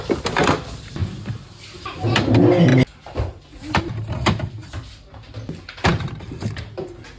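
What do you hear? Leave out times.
Groceries being put into a fridge: cartons, bottles and plastic tubs knocking and clicking against the shelves and door racks, a dozen or so separate knocks.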